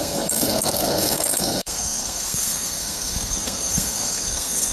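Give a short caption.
Dry lentils clicking and clinking against a steel bowl as they are picked over by hand.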